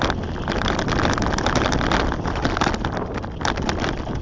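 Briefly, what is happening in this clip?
Mountain bike riding fast down a dirt singletrack: tyre noise on the dirt with many quick knocks and rattles from the bike over bumps, under heavy wind buffeting on the camera microphone.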